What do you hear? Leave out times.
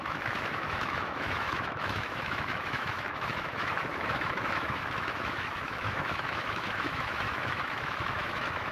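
Wind rushing over the microphone of a moving vehicle, with the vehicle's road noise beneath; a steady noisy rush.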